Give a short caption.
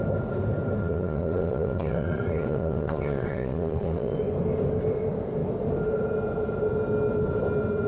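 Alstom Citadis 302 tram running along the line, heard from inside the passenger saloon: a continuous rumble of wheels on rail with a steady whine and a few light clicks.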